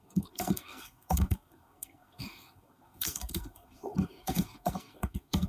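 Typing on a computer keyboard: a dozen or so separate keystrokes in small clusters with short pauses between them.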